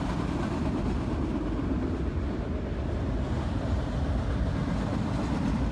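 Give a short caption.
Freight cars rolling past: tank cars and autorack cars running over the rails with a steady rumble and the clickety-clack of steel wheels over rail joints.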